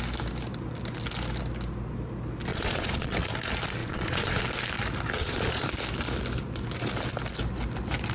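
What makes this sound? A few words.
wrapping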